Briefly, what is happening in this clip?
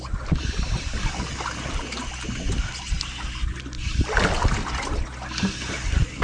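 Fishing boat's engine running steadily, with wind buffeting the microphone and scattered knocks and splashes.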